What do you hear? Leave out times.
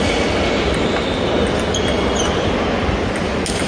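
Busy table-tennis hall ambience: a steady din of the hall with scattered sharp ping-pong ball clicks from other tables and a couple of short high squeaks.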